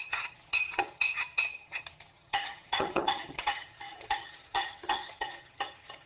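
Minced garlic and ginger sizzling in hot oil in a stainless steel pan, stirred with a metal spoon. The spoon clinks and scrapes against the pan many times at an irregular pace.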